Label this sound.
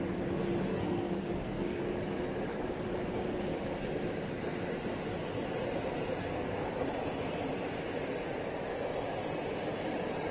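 passenger train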